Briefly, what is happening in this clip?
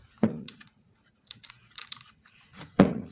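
Scattered clicks, taps and knocks of a cordless drill's plastic housing, gearbox and screwdriver being handled as the drill is taken apart.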